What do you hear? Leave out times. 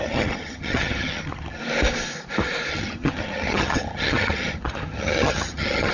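A hiker's footsteps on a dirt and rock trail, a steady knock at walking pace, with the hiker's breathing rising and falling in between.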